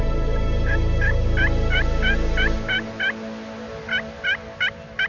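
Wild turkey calling: two runs of short, sharp yelping notes, about three a second, with a pause between the runs. A low rumble under the first half cuts off about halfway through.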